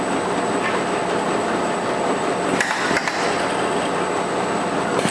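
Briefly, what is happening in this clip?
Net-weight can filling line running: metal gallon cans knock and clatter against each other and the conveyor over a steady machine hum.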